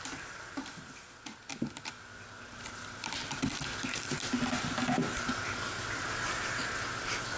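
A two-legged cat's front claws scratching and gripping the rope-wrapped posts and carpeted platforms of a cat tower as he pulls himself up, a quick run of scratches and taps about halfway through.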